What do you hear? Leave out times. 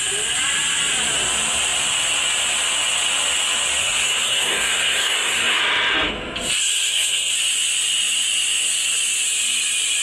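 Robotic plasma torch cutting a metal pipe: a loud, steady high-pitched hiss.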